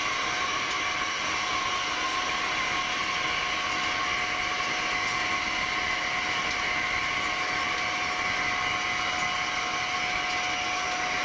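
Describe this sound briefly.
Hegenscheid 105 underfloor wheelset lathe cutting the steel tread of a railway wheel. It makes a loud, steady machining noise: a hiss with a whine of several held tones, as the tool peels off curling chips.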